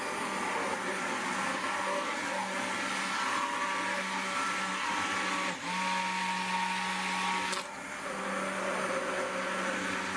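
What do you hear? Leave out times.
Stick blender running, submerged in a crock pot of melted soap-making oils and mixing in kaolin clay: a steady motor hum that dips briefly a couple of times.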